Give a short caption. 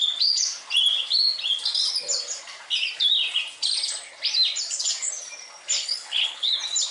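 Tledekan (blue flycatcher) singing: loud, rapid, high-pitched chirping and squeaky phrases in repeated bursts.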